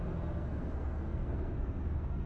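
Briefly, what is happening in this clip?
Front-loader garbage truck engine running.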